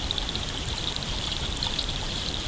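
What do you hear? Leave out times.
Steady hiss, brightest in a high band, with faint irregular ticks throughout, as picked up by a trail camera's built-in microphone; nothing from the deer stands out.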